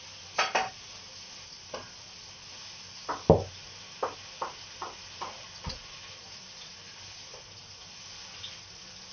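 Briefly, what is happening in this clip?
A kitchen knife clicking, tapping and scraping against a chorizo and a bamboo cutting board as the tough sausage skin is picked off, over a steady faint hiss. The clicks are irregular.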